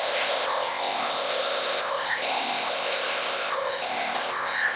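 An engine revving over and over, its pitch climbing and then holding for a moment, about every second and a half, over a steady crowd din.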